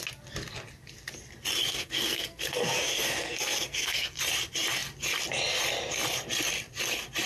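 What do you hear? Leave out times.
Handheld herb grinder being twisted back and forth, its teeth crunching and scraping through dry cannabis bud.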